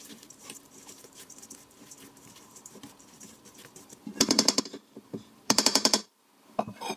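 A silicone spatula stirring damp grains in a stainless steel bowl: soft scraping, then a few short, louder scrapes against the metal. Near the end a ceramic plate is set on the bowl as a lid, with a brief clink.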